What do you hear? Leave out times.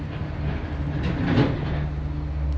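Hands pressing and rubbing a glued leather piece onto a canvas backing, giving soft rustling and handling noises.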